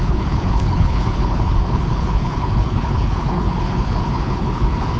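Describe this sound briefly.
A diesel locomotive engine runs steadily: a low rumble with a thin steady whine above it.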